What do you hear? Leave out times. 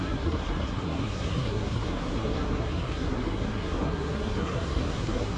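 Steady city traffic noise heard from a moving motorbike: engine and road noise with a strong low rumble, even throughout, with no single sound standing out.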